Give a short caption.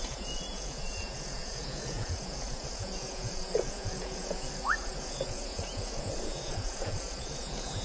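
Night chorus of crickets and other insects: a steady, high-pitched pulsing trill, with a few short faint chirps and clicks scattered through it and a low steady hum underneath.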